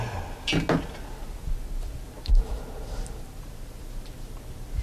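A stack of trading cards being handled by hand: card stock sliding and flicking with a few sharp clicks in the first second, then one dull knock about two and a half seconds in and a softer one near the end.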